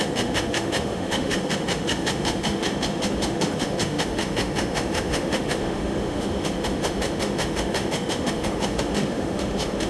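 Thin felting needle poking repeatedly through wool into a foam felting pad, faint quick ticks at about five to six a second, flattening the wool.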